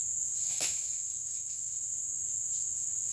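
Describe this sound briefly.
Steady high-pitched insect chorus of tropical rainforest.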